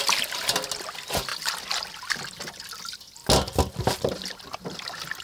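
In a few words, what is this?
water splashing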